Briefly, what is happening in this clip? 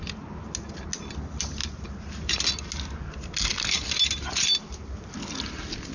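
Steel 330 body-grip trap and its setter clinking and clanking as the trap is worked off a caught beaver.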